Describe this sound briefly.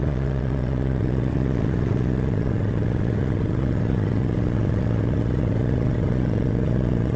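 2008 Honda Shadow 750 Aero's V-twin engine running under way as the motorcycle is ridden.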